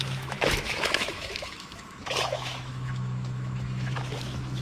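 A boat motor humming steadily, dropping out for about a second and a half, with water splashing twice as a hooked bass is brought to the boat.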